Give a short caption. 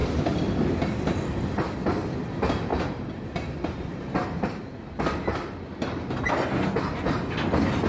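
Freight cars of a mixed freight train rolling past at close range: a steady rumble of steel wheels on rail, with continual clickety-clack as the wheels cross rail joints.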